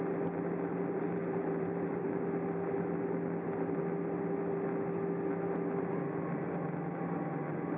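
Airbus A320 cabin noise from a window seat over the wing on approach: steady jet engine drone over the rush of airflow. The engine tone steps slightly lower about two-thirds of the way through, and a higher tone comes in near the end.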